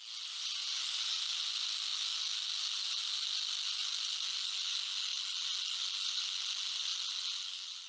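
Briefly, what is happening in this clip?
Rattlesnake rattling.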